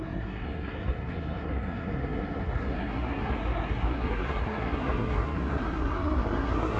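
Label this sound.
subway train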